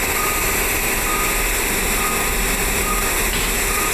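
Operating-room patient monitor giving a faint short beep about once every 0.9 s, in time with the patient's pulse, over a steady hiss.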